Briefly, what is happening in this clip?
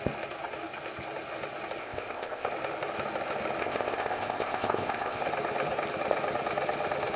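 Homemade single-cylinder steam engine running steadily, with a few sharp clicks.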